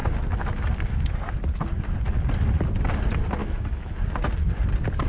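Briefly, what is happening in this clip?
Mountain bike descending a rocky dirt trail, heard from a helmet camera: wind buffeting the microphone in a steady rumble, with rapid rattles and knocks as the tyres hit rocks and ruts.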